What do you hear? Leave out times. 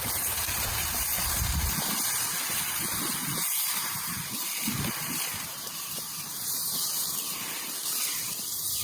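Chopped tomatoes and onion sizzling and crackling in an aluminium camp pot over a stove, with scattered sharp clicks.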